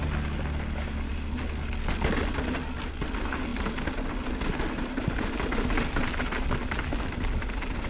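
Mountain bike ridden fast down a rough trail: tyres rolling over dirt and rock with a constant rattle of the bike and chain over many small knocks.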